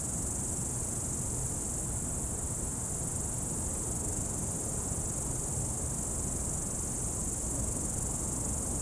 Province of Vladimir - Evening forest.
Cicadas, Dog barking